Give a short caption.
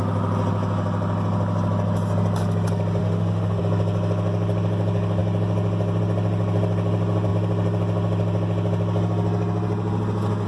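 1980 Chevrolet Cheyenne's original 454 big-block V8 idling steadily, just after a frigid cold start in which it caught after two pumps of the gas pedal.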